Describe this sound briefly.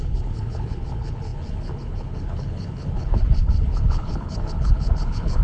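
Insects chirping in a steady, fast-pulsing chorus, over a low rumble that swells now and then.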